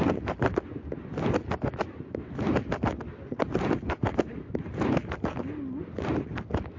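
Handling noise on a covered phone microphone: irregular knocks and clicks over rustling.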